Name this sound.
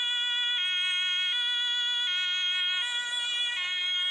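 police siren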